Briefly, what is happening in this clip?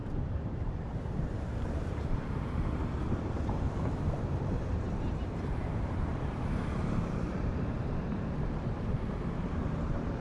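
City road traffic: a steady rumble of passing cars and scooters.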